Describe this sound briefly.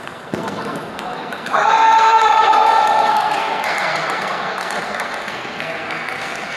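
Table tennis ball clicking off bats and table during a rally, with voices talking in the background.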